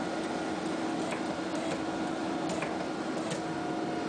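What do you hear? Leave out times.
CRU 2500B briquette press running steadily with a constant hum, broken by a few sharp clicks.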